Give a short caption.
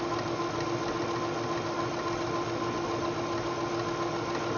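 Singer Stylist 7258 computerized sewing machine running at a steady speed, sewing a decorative vine-pattern stitch through fabric.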